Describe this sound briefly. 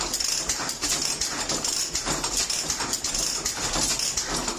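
Antique stationary gas engine running steadily, its firing and clacking igniter and valve gear making a regular beat, over a constant high hiss.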